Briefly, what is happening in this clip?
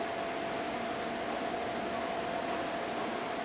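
Taipei Metro C301 subway train standing at the platform with its doors open: a steady mechanical hum of the stationary train and its air-conditioning, with one constant mid-pitched tone.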